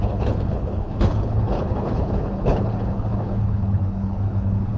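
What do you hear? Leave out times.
Heavy diesel earthmoving machinery running, the engine note shifting up and down under changing load.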